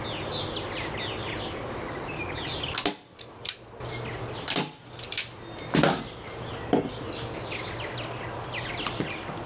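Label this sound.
nail gun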